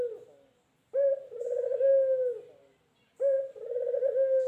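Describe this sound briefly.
Male ringneck dove (puter) cooing in a steady series.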